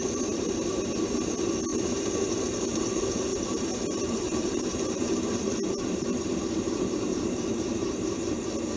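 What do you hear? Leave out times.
Manual lathe cutting a convex radius on a spinning bar as the tool is fed in by hand.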